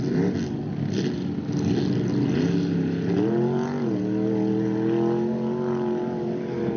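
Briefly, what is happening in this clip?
Big-block Ford V8 in a lifted OBS Ford pickup running at high revs as it bogs through mud, the engine note rising and falling again and again as the throttle is worked and the tyres spin.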